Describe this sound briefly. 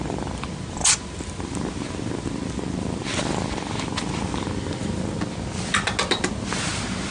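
Tortoiseshell kitten purring softly and continuously, low in pitch.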